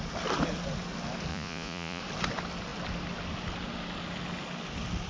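A bass is lowered back into the water by hand, with a small splash about two and a half seconds in. Under it runs a steady rushing noise and a faint low hum.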